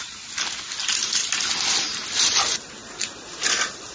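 A fishing lure being worked back across the surface of a shallow creek: a few short, irregular splashy pops amid faint crackling.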